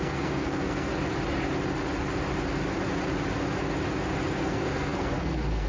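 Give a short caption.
Briefly a log loader's engine running, heard from inside the cab.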